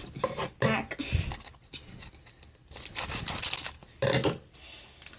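Foil trading-card pack crinkling and rustling as it is handled, in a few short bursts.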